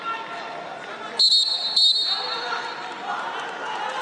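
Two short, shrill whistle blasts, about one and a half seconds in and again half a second later, over the murmur of voices in an arena during a wrestling bout.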